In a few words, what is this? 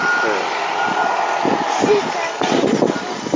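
reversing alarm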